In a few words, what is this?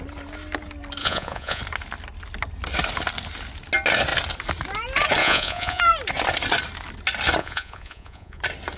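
knocking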